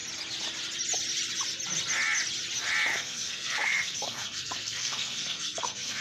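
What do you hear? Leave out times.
Chickens clucking.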